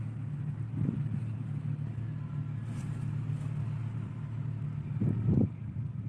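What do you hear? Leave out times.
Marine diesel engines give a steady low drone while a passenger ship is pulled off its berth by a tugboat.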